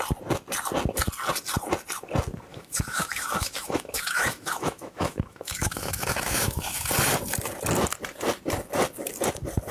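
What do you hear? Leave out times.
Powdery white ice being bitten and chewed: a loud, dense run of crisp crunching and crackling bites with brief pauses.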